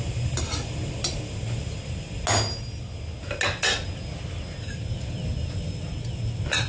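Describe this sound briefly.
Hot oil sizzling around dough balls frying in an aluminium kadhai, with a perforated metal skimmer stirring and knocking against the pan in sharp clinks.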